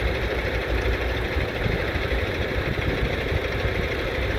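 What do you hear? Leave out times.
Diesel engine of a milk tanker truck idling steadily.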